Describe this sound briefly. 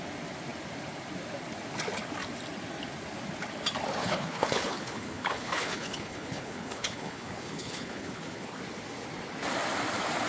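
Steady rush of flowing stream water.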